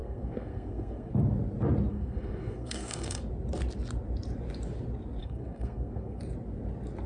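A person eating French fries close to the microphone, chewing and crunching. There are two dull thumps about one and a half seconds in and a short crisp crackle a second later.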